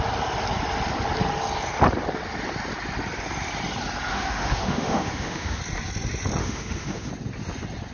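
Trucks driving on a road: a steady rumble of engines and tyres, with a sharp knock about one and a half seconds in.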